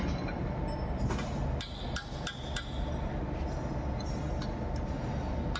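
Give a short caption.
Hand hammer striking a tool set against the metal casing of a Marflex cargo pump being dismantled: sharp metallic taps in several quick runs of blows with short pauses between, over a steady workshop hum.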